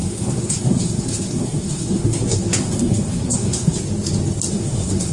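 Wood fire crackling: frequent sharp snaps and pops over a steady low rumble.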